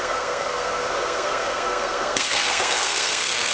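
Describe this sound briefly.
Stick (shielded metal arc) welding on a 200 V welder at 120 A with a 2.0 mm rod.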